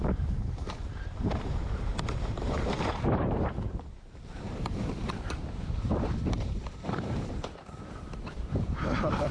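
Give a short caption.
Wind rushing over the microphone of a skier's camera during a fast downhill run, mixed with skis hissing and scraping through snow. The rush steadies and dips briefly a few times, with the turns.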